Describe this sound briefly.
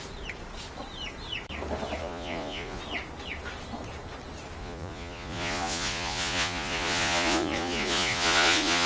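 Chickens clucking in the background.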